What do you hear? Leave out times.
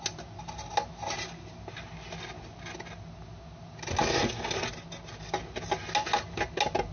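Tortoise's claws clicking and scraping on a plastic hedgehog exercise wheel as it walks and turns the wheel.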